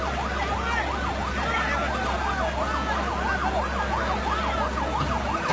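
Emergency vehicle siren sounding continuously in a fast up-and-down yelp, about three sweeps a second.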